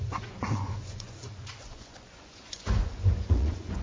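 Footsteps and low thumps of people stepping up onto a platform, loudest about three seconds in, over a steady low hum.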